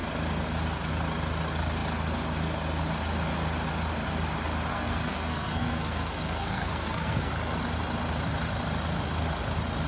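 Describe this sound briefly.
Medical helicopter's turbine engine and rotor running steadily on the ground before takeoff, a constant rush over a low steady hum.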